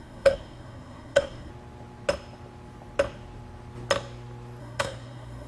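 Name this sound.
kinetic sculpture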